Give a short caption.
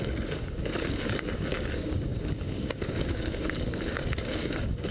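Mountain bike descending a dirt trail at speed: a constant low rumble of wind on the microphone and tyres on dirt, with frequent short rattles and knocks from the bike jolting over the rough ground.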